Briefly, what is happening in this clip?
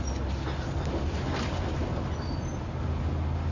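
Scania N94UD double-decker bus on the move, heard from inside.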